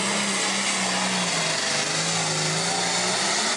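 Diesel engine of a John Deere pro stock pulling tractor running flat out under load as it drags the sled, its pitch sagging slightly and recovering. Near the end the engine note drops off suddenly as the throttle is let off at the end of the pull.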